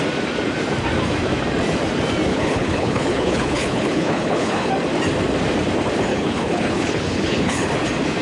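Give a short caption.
Freight train of loaded sugarcane hopper cars rolling past at steady speed: a continuous rumble with the wheels clacking over rail joints.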